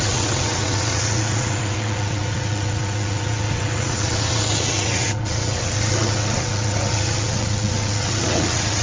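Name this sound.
pressure washer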